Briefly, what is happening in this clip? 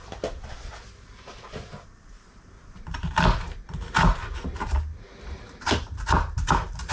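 Kitchen knife slicing an onion on a wooden chopping board, the blade knocking on the board with each cut.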